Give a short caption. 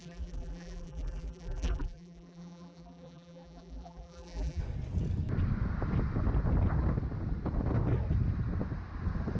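Wind buffeting an action camera's microphone as a mountain bike rolls downhill on pavement, a dense low rumble of wind and tyres.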